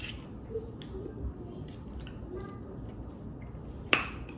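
Close-up eating sounds of a person eating sauce-soaked seafood boil shrimp: wet chewing, lip smacks and sucking sauce off the fingers, with scattered small clicks. There are two sharper smacks near the end.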